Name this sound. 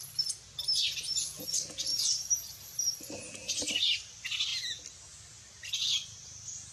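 baby monkey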